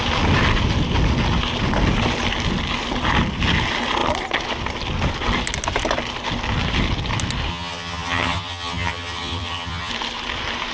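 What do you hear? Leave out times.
Mountain bike rolling along a dirt singletrack: tyre noise on the dirt with the bike's parts rattling and an occasional sharp click or knock.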